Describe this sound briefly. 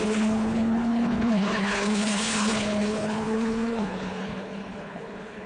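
DTM touring cars with 4.0-litre V8 race engines accelerating past one after another. Each engine's pitch climbs, drops at a gear change.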